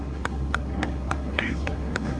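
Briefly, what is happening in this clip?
Steady low drone of a borehole drilling rig's engine running.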